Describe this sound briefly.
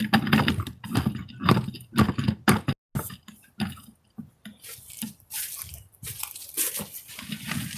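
Paint roller on an extension pole working white waterproofing coating: choppy wet squishing and dabbing as it is loaded from the bucket.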